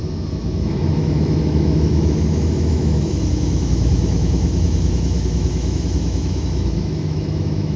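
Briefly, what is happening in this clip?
Mercedes-Benz Citaro O530 city bus's diesel engine running under way, heard from inside the passenger cabin as a steady low rumble.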